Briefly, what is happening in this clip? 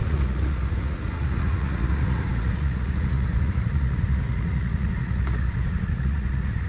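Several motorcycle engines running at low speed and idling as a group of touring motorcycles pulls away one after another, a steady mixed engine rumble with small rises in revs.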